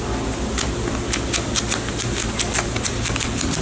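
A run of about a dozen light, sharp clicks, coming quicker toward the end, as hands handle a lemon-slice squishy toy with a metal ball-chain keychain.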